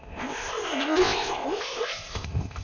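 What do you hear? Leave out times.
A flying insect buzzing close by.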